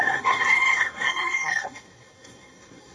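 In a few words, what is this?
rooster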